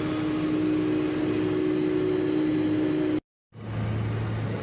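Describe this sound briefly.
Boeing 747 jet engines whining steadily as the airliner taxis.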